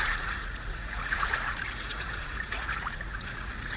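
Shallow seawater trickling and lapping among shoreline rocks, a low steady wash with a few small clicks.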